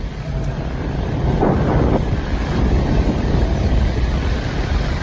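Vehicle driving along a dirt road: a steady low rumble from the engine and tyres, with wind buffeting the microphone and a brief louder gust about one and a half seconds in.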